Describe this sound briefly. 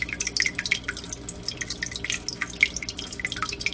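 Water trickling and dripping in a turtle tank: a continuous patter of quick, irregular little drops over a steady low hum.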